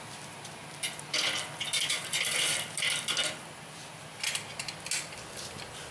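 Hickory wood chips dropped onto the charcoal beside the Weber kettle grill's grate, clattering and rustling irregularly for a couple of seconds, followed by a few sharp clicks.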